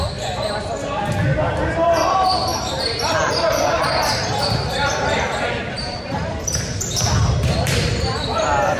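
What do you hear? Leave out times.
Volleyball rally in a gymnasium: the ball being struck and hitting the hardwood floor in sharp, echoing thuds at irregular intervals, with players' and spectators' voices throughout.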